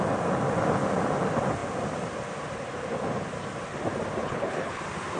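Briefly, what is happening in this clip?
Southwest Airlines Boeing 737 landing.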